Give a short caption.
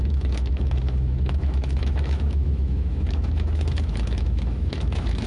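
Steady low rumble of a car's engine and tyres heard from inside the cabin while driving in the rain, with scattered sharp taps of raindrops hitting the windshield and roof.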